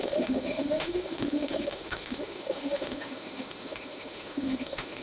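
Utility knife blade scraping and trimming the edges of a rectangular cutout in a thin panel: a scattered run of small sharp clicks and scratches.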